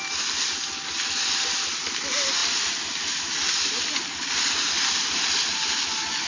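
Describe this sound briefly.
Several rakes and brooms scraping and rustling through heaps of dry bamboo leaves on bare ground: a steady dry hiss made of many small scrapes.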